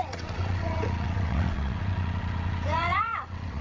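Triumph Tiger three-cylinder motorcycle engine idling steadily, with a brief blip in revs about one and a half seconds in.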